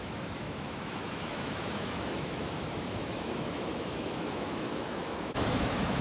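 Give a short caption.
Ocean surf washing steadily onto a sandy beach, with wind on the microphone.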